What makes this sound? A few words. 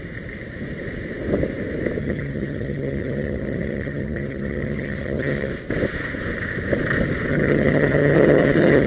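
skiing wind noise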